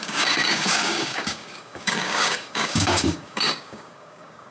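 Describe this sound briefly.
Glass bubble tea cups clinking and knocking as they are unpacked from a cardboard box, with rustling and handling of the packaging.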